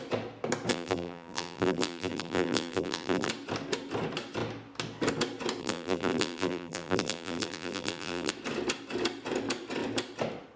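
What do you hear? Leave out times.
Arduino-driven useless machine built from old printer parts: toggle switches clicking as they are flipped, and the printer-carriage mechanism whirring and clattering as it flips them back off.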